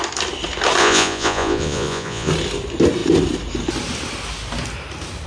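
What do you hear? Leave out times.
Cardboard packaging box being handled: a toy robot set into the box, the lid pushed on and the box shifted over a wooden floor, giving irregular rustling, scraping and soft knocks.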